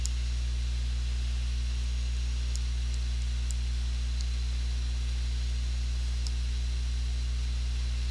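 Steady low electrical hum with a few overtones and a faint hiss, unchanging throughout, with a few faint, short high ticks scattered through it.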